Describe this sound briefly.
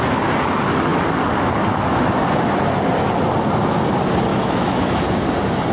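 Steady wash of street traffic noise, with no single vehicle standing out.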